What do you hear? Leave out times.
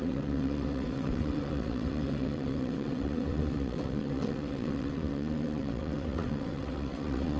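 A large backhoe's diesel engine running steadily as the machine moves and levels earth, a constant pitched drone over low rumble.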